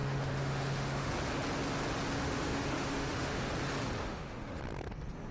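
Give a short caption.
Electric motor and propeller of a Radian powered glider running under power, heard from a camera mounted on the plane: loud, steady noise with a low hum that comes and goes.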